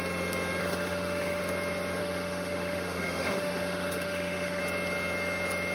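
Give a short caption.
John Deere 333G tracked skid steer's diesel engine running steadily at working throttle while it drives a Fecon Stumpex screw-type stump grinder into a stump, with steady high-pitched tones over the engine.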